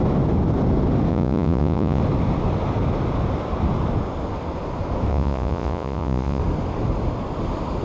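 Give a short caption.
Gulf surf breaking and washing below a fishing pier, a steady rushing that swells and eases, with wind buffeting the microphone.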